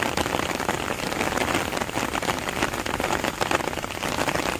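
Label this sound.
rain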